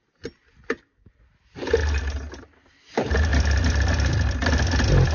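Arctic Cat Cougar 500 snowmobile's two-stroke Suzuki engine being pull-started: it fires briefly about one and a half seconds in and dies, then catches a second later and keeps running. Two light knocks come before it.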